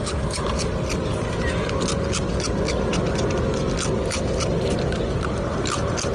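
Raccoon crunching Froot Loops cereal: crisp, irregular crunches in short clusters with brief pauses between them.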